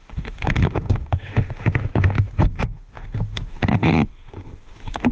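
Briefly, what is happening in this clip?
Handling noise from a camera being gripped and repositioned close to its microphone: irregular clicks, knocks and rubbing in short bursts.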